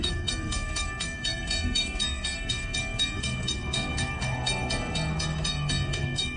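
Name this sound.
crossing bell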